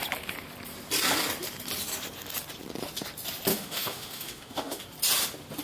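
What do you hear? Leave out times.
Irregular rustling, clicks and knocks close to the microphone.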